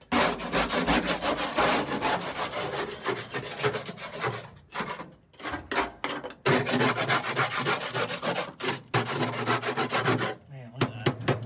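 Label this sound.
scraping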